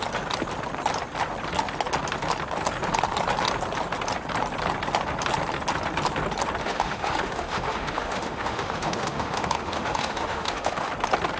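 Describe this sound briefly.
Horse-drawn chariots on the move: a dense, continuous clatter of horses' hooves.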